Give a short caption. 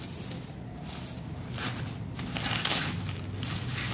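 Plastic packaging and bubble wrap crinkling as hands unwrap a parcel, with irregular sharper crackles among the rustling.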